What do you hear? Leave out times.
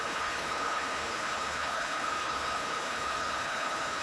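Westinghouse J34 turbojet running, heard from in front of its intake: a loud, steady rush of air with a turbine whine that slowly rises in pitch as the engine speeds up.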